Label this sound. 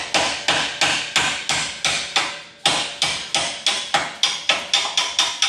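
hammer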